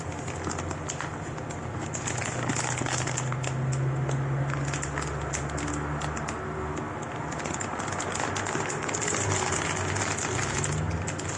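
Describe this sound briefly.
Plastic packaging crinkling as it is handled, in irregular bursts of small crackles with short pauses between them.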